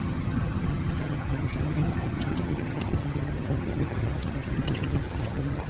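Wind buffeting the phone's microphone: an uneven low rumble, with a few faint clicks.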